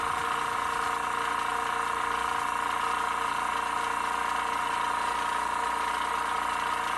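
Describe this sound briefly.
Gaahleri GT-918 airbrush compressor motor running with a steady electric hum while it fills its air tank.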